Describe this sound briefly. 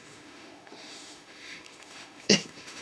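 Rhodesian ridgeback breathing hard and making short throaty noises as it play-mouths a person's arm.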